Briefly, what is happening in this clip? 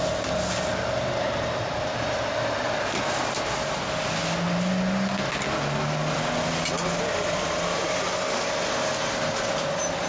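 Kitchen shears snipping through a roasted chicken on a plastic cutting board, a few sharp clicks, over a steady hum and the rumble of street traffic.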